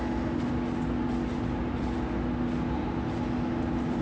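A steady low electrical hum, two even tones held without change, over faint room noise, with no distinct handling sounds.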